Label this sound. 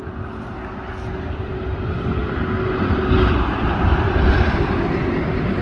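engine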